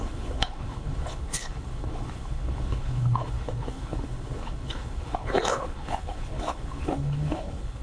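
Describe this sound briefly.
Close-miked chewing and slurping of spicy instant noodles: irregular wet mouth clicks and smacks.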